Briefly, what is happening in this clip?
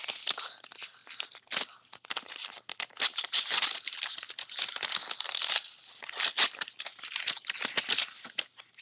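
Paper envelope being opened by hand.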